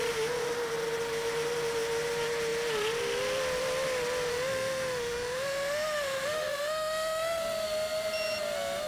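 A 5-inch FPV quadcopter's brushless motors heard from the onboard camera: a faint whine made of several close tones that waver with the throttle, climbing in pitch about two-thirds of the way through and dropping back near the end. A short high beep near the end is the quad's low-voltage alarm, set off by an old 3S 2200mAh LiPo running down.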